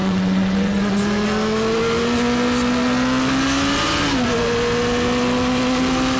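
Kawasaki ZX-9R's inline-four engine pulling hard under throttle, its pitch climbing slowly, then dropping sharply about four seconds in as it shifts up a gear and pulling on, with wind rushing past.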